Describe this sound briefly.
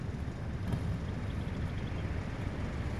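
Road traffic: a steady low rumble of engines and tyres.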